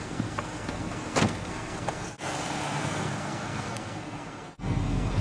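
Car door opening and then shut with a sharp slam about a second in, over steady outdoor traffic noise. From about four and a half seconds in, a louder low engine and road rumble inside the moving car.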